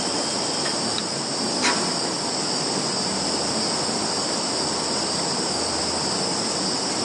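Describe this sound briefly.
Chorus of field insects singing, a steady high-pitched trill that never breaks, with a few faint clicks.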